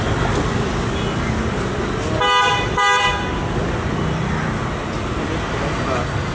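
A vehicle horn sounds twice in quick succession, two short blasts about two seconds in, over a steady low rumble of street traffic and running engines.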